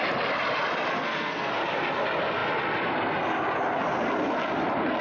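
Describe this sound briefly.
Loud, steady jet noise from a General Dynamics F-16 Fighting Falcon flying a low, fast pass and climbing away.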